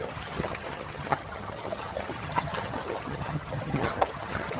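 Small waves lapping against a rocky lakeshore: a steady wash with many scattered little splashes.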